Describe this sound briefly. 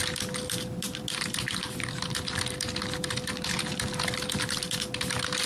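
Continuous fast typing on a PC keyboard, keys clicking in quick, uneven runs without a break.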